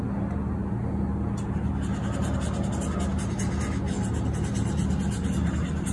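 Soft scratchy strokes of a small paintbrush dabbing watercolor onto paper, over a steady low hum. A light click sounds right at the start.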